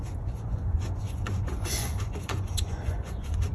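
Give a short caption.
Scattered light clicks and knocks of a plastic radiator fan shroud being worked into place on the radiator, over a steady low hum.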